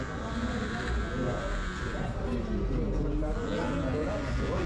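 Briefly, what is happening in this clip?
Cordless electric hair clipper buzzing steadily as it trims a beard along the jaw, upper lip and neck, its tone brightening now and then as the blades press into the stubble. Voices chatter underneath.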